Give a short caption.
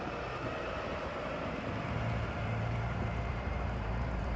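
Armoured tracked vehicle engines running, a loud deep steady rumble.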